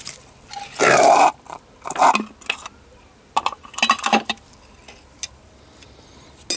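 Metal clanking and scraping as the rotor and crankshaft of a Copeland scroll compressor are drawn up out of the motor stator with pliers. It comes in several short bursts, the loudest about half a second in.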